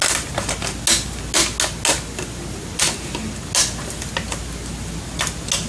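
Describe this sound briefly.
Irregular sharp clicks and taps of hard plastic parts of a Robot 2001 toy robot being handled and fitted together.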